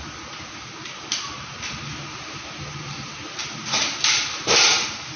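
Electrical wire being fed through the end of a metal spotlight track rail, scraping against the metal. A few light clicks come first, then a run of short scraping rustles near the end.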